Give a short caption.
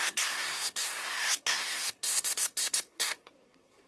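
Gravity-feed airbrush spraying paint: a hiss of air and paint that is cut by many brief stops of the trigger.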